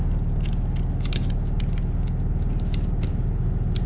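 Small, scattered clicks of plastic wire connectors being handled and pushed into a gel blaster's circuit board, about eight light ticks over a steady low hum.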